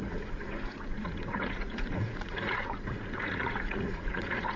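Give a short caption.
Nelo Vanquish sprint kayak under hard racing strokes: the paddle blades catch and splash in a quick, even rhythm, alternating sides, over water rushing along the hull and a steady low rumble.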